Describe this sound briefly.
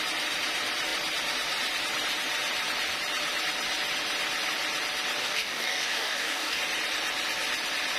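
Band sawmill running steadily and unloaded between cuts: a constant machine hum with an even hiss over it, with no change in load.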